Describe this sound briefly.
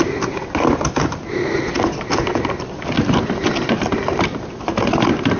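Irregular light clicks and taps of hard plastic parts and small hand tools, as hands fit a gimbal and work among the screws and wiring inside an opened FrSky Taranis X9D radio transmitter.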